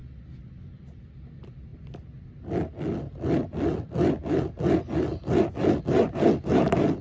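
A Hot Wheels three-wheeled monster-truck toy's knobby wheels rolling and rubbing on a hard surface as it is pushed rapidly back and forth by hand. The strokes begin about two seconds in and come in an even rhythm of about three a second.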